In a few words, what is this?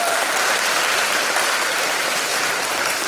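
applause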